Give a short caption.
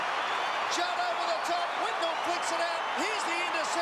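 Large stadium crowd cheering after a goal: a steady roar with many individual yells and whoops rising and falling over it, and scattered clapping.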